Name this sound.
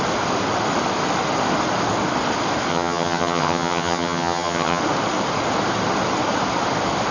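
hiss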